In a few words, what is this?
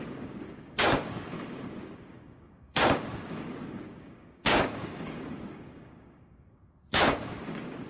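rifle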